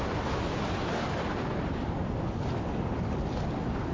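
Ocean surf washing in over a sandy beach, mixed with wind rushing across the microphone: a steady, even noise.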